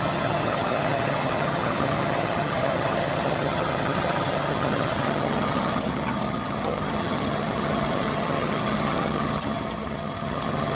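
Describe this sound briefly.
Heavy tow truck's diesel engine running steadily under winching load while its cables pull a tipped-over Cat 963C track loader back upright.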